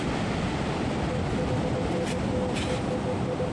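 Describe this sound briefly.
Handheld metal-detecting pinpointer beeping in a high tone.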